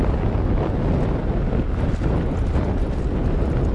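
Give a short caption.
Wind rushing over a GoPro HERO4 Black's microphone as a mountain bike is ridden fast down a trail.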